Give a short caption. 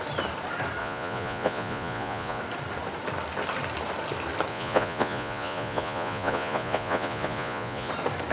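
Steady outdoor background hiss with many scattered sharp ticks and taps through it.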